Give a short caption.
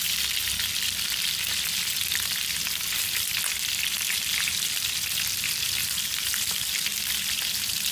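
Pieces of field rat meat frying in hot oil in a nonstick pan, a steady sizzle, with scattered light clicks of wooden chopsticks against the pan as the pieces are turned.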